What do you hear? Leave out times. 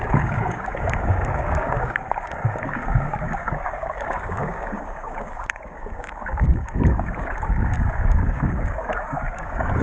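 Muffled underwater water noise picked up through an action camera's waterproof housing while snorkeling.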